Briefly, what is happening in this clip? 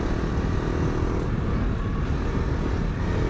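KTM RC 390's single-cylinder engine running at road speed under heavy wind rumble on the helmet microphone.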